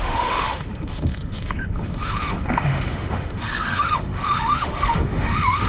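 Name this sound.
fishing reel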